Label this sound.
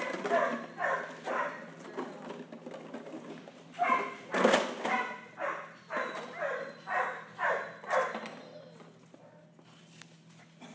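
dog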